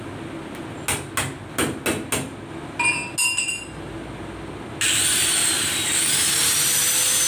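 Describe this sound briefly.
A few sharp metallic knocks.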